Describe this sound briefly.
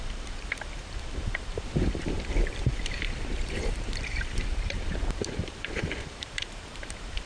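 Underwater sound through a camera housing.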